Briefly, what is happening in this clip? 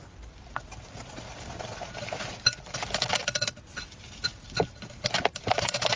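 Clinks and knocks of a glass mixing bowl and small dishes being set down and ingredients added.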